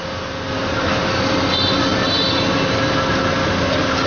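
A car's cabin ventilation fan blowing steadily, growing a little louder about a second in, with a faint steady hum.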